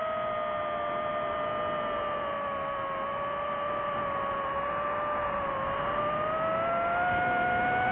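DJI FPV drone's motors and propellers whining in flight, the pitch dipping a little as throttle eases and rising again near the end.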